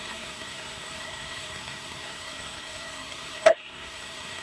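Steady background hiss of a sports-match recording, with no distinct event in it, and one sharp click about three and a half seconds in where the footage cuts to another clip.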